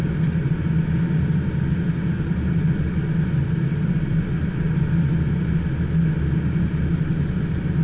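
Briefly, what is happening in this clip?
Steady rush of airflow in the cockpit of an HK36 Dimona motorglider gliding with its engine shut down and propeller stopped; a low, even noise with no changes.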